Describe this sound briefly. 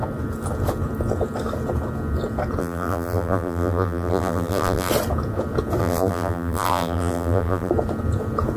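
Close-up chewing and biting of fried chicken: irregular wet smacks and crisp crunches of the breading.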